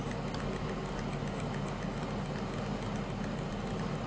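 Ninja Foodi Max multicooker running hot: a steady fan whir over a low hum, with quick light ticks or crackles throughout, several a second.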